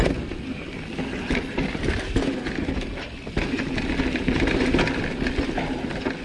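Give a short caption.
Mountain bike descending a rough dirt forest trail: continuous tyre noise on dirt with frequent rattling knocks as the bike goes over rocks and roots.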